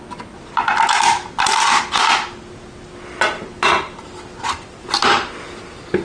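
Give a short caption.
Metal parts of a Dakota Tactical D54P-N 9mm pistol being worked apart by hand.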